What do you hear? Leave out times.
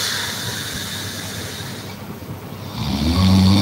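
Snoring.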